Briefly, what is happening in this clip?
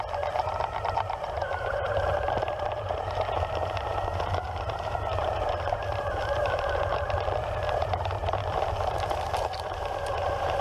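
Evolve Carbon GT electric skateboard's dual belt-drive motors whining as it rides over grass, the pitch wavering up and down with speed, over a steady low rumble.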